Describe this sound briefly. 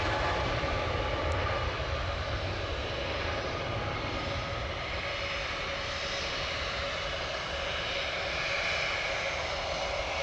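Jet airliner engines running.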